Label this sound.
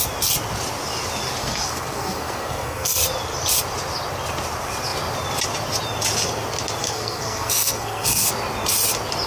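aerosol spray can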